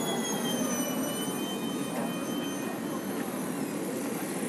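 Model jet turbine engines whining at low power over a steady rushing noise, their high whistle sliding down in pitch about a second in.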